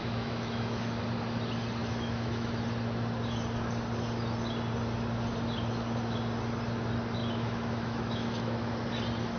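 Steady low mechanical hum under an even hiss, with short, high, slightly falling chirps from a small animal about once a second, irregularly spaced.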